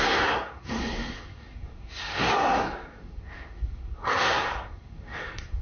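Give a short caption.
Breathing during dumbbell presses.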